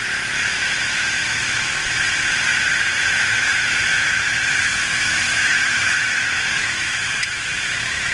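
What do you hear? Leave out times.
Racing kart's engine running hard through a lap, close up from the onboard camera, its pitch rising and falling as the throttle is worked through the corners.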